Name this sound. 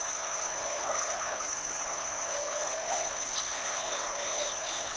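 insect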